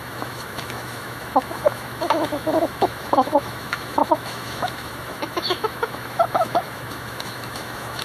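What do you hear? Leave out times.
Chickens clucking in short, scattered calls while pecking seed from bare dirt, with quick sharp taps of beaks striking the ground.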